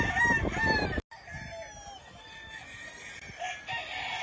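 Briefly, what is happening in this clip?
Gamefowl roosters crowing, several crows overlapping, with clucking between them.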